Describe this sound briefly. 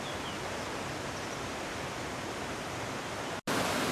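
Rushing mountain stream, water pouring over and between boulders in a steady noise with no rhythm.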